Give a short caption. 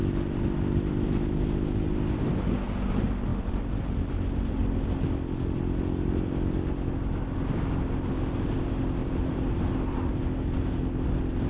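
BMW R nineT's boxer twin engine running under way, heard from on the moving bike, its steady note shifting up and down several times as speed and gear change.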